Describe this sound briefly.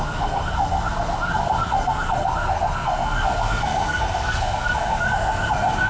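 An emergency vehicle siren sounding a rapid yelp, its pitch sweeping quickly up and down over and over.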